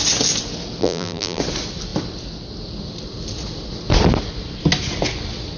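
Small metal pieces jingling and clinking, loudest in the first half-second, then a few light clicks and one dull thump about three and a half seconds in.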